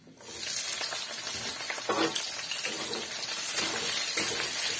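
Chopped onion sizzling in hot oil in a kadhai along with potatoes, the sizzle starting suddenly about half a second in as the onion goes into the pan, with a spoon knock about two seconds in.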